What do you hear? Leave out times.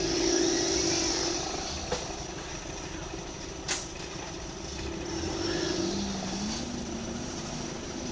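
Off-road challenge truck's engine running as it works up a steep bank, with a steady whine.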